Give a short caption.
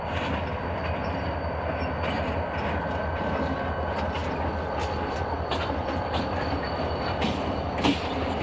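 A consist of Portland & Western Railroad diesel locomotives rolling past slowly, engines running steadily.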